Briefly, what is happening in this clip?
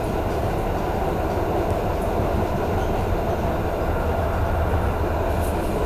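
Thüringerwaldbahn tram running along its line, heard from inside the car: a loud, steady rumble of wheels on rails and running gear, with a few faint clicks.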